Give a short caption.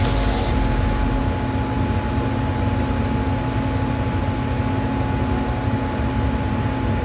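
Steady drone of a Thunder Laser Nova 35 CO2 laser engraver's fans and pumps running, a low rumble with two steady hum tones.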